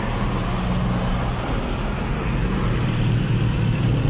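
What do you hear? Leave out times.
Car engine and road noise heard from inside a moving car.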